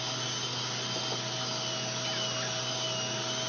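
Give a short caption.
Handheld electric belt sander running steadily on hardwood.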